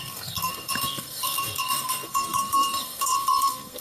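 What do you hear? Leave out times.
A bell on a grazing cow's neck ringing on and off, unevenly, as the cow feeds, over a fast run of repeated high chirping.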